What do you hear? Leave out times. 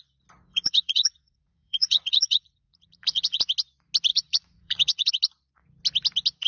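European goldfinch twittering.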